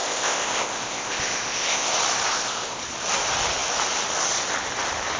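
Steady rushing noise of a mountain bike moving at speed: wind buffeting the action camera's microphone, mixed with tyres rolling over the trail. It comes up suddenly at the start as the bike picks up speed.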